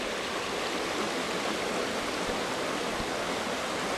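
Shallow river running steadily over rocks and stones.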